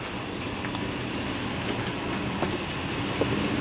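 Steady street background noise: a low, even hum of road traffic, with a few faint taps.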